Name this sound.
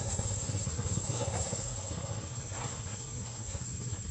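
insects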